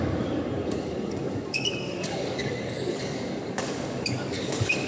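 Badminton rally: several sharp cracks of rackets striking the shuttlecock, about one a second, with short squeaks of shoes on the wooden court over a murmur of spectators in a large hall.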